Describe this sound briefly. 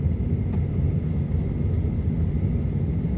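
Cabin noise of a Boeing 737-900 taxiing after landing: a steady low rumble with a constant high whine, its CFM56-7B engines at idle thrust.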